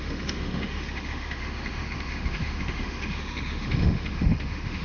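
Heavily loaded goods truck's diesel engine idling with a steady low rumble, with two brief louder low bumps about four seconds in.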